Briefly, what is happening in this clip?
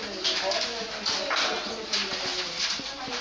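Dry-erase marker writing on a whiteboard: faint, short scratchy strokes as words are written out.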